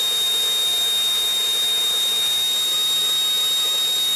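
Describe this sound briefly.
Steady in-flight engine and cabin noise of a Cessna 172 Skyhawk, an even hiss with a constant high-pitched whine running through it.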